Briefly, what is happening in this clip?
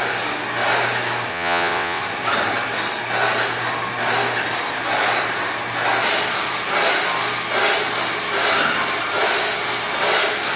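Historic Hamilton pumping-station beam engine turning over under electric motor drive.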